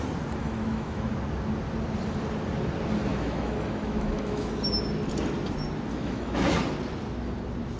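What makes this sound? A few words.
traffic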